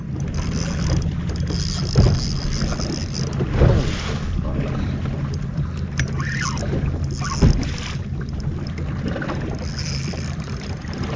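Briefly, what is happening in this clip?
Bass boat on open water.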